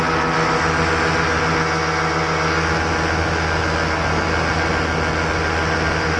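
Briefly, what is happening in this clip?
Paramotor engine and propeller running steadily in flight, loud and close.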